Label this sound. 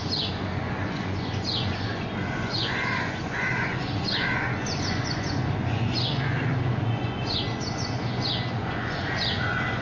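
birds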